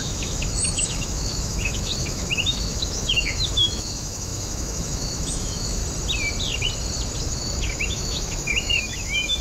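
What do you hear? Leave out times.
Woodland birdsong.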